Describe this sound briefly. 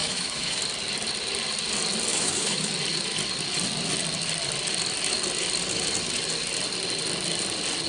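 O-scale model locomotive chassis running on track.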